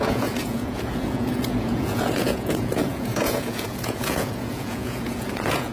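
Plastic wrap and bubble wrap crinkling and crackling in irregular bursts as hands pull and tear it off a wrapped bundle, over a steady low hum.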